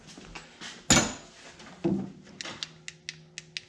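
Shop handling noise: a sharp knock about a second in, another knock with a faint lingering hum about two seconds in, then several light clicks.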